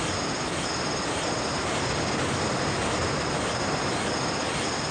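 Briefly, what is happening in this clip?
Steady wind and surf noise on an exposed shore.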